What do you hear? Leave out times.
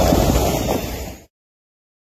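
Walk-behind broadcast spreader pushed across a lawn, its wheels and spinning impeller rattling steadily as it throws grass seed.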